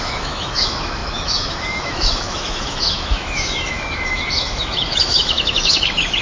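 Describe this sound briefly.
Wild birds chirping over a steady outdoor background hiss: many short, high calls in quick succession, with a couple of rapid rattling trills.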